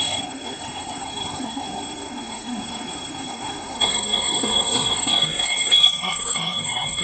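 Toy train running around its track, its motor and wheels making a continuous clattering run. About halfway through, a steady high-pitched tone comes in and holds to the end while the loudness pulses.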